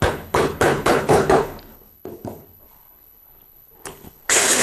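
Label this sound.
electric drill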